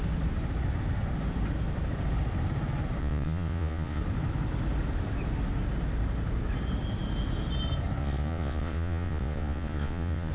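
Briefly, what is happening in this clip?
Steady low rumble of engines and road traffic, heard from a motorcycle crawling in a traffic jam.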